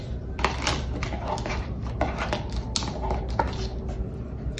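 Pens being handled on a desk: a sharp click as one is set down, then several light clicks and short rustles as another is picked from a pile of pens.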